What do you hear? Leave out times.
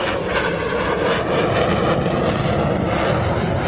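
Lockheed Martin F-22 Raptor's twin afterburning turbofans roaring loudly overhead during a low demonstration pass.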